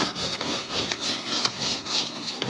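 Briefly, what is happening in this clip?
A brush scrubbed rapidly back and forth over a textured drywall patch: a steady run of short, quick rasping strokes.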